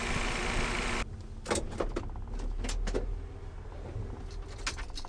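Ford 4.9-litre (300 cu in) inline-six idling after a head-gasket repair, loud with the hood open, then dropping suddenly about a second in to a low hum. Several knocks and clunks of handling follow, with a brief fast ticking near the end.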